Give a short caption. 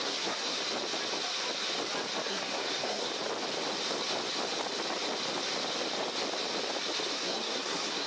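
A passenger ferry's engine running steadily while the boat is under way, a loud unchanging drone.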